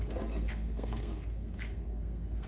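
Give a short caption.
A small dog making a few short vocal sounds while playing with a plush toy.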